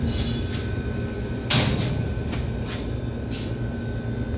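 Several short knocks and clunks, the loudest about two seconds in, over a steady low hum.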